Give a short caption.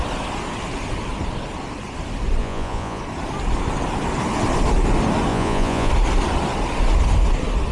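Surf washing onto a sandy beach, with wind buffeting the microphone.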